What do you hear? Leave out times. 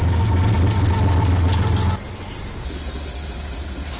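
An Amtrak train led by an electric locomotive approaches, a heavy rumble growing louder under a slowly falling whine.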